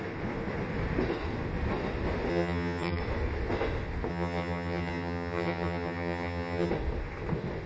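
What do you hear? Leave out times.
Electric commuter train running on the Negishi Line, heard from the driver's cab.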